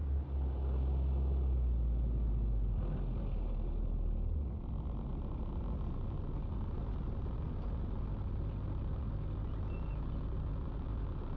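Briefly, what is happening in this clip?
A small fishing boat's inboard engine running under way, a steady low drone.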